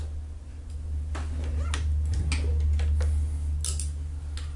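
Scattered light clicks and taps of an Allen key and metal rest parts being handled while levers and screws on a front rifle rest are loosened and moved, over a steady low hum.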